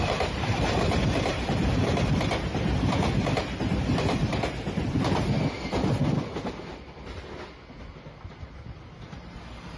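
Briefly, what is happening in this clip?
JR Shikoku 8600 series electric limited-express train passing close by, its wheels clicking rhythmically over the rail joints.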